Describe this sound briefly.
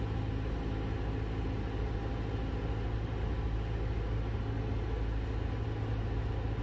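Cessna 172's piston engine and propeller running steadily, heard from inside the cockpit on final approach.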